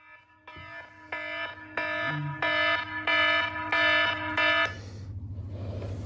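A mobile device's wake-up alarm ringing: a pitched beep pattern repeating about three times every two seconds and growing louder, switched off about five seconds in, leaving a faint low hum.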